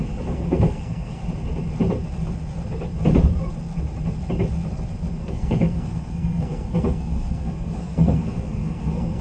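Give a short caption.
Running noise of a moving train heard inside a sleeper express carriage.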